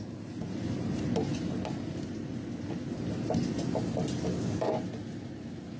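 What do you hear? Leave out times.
Leafy greens stir-frying in a wok on a gas stove: steady sizzling.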